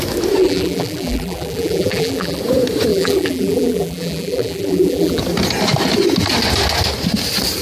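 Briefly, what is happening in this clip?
Racing pigeons cooing, a low wavering coo that goes on through the stretch, with scattered clicks and knocks.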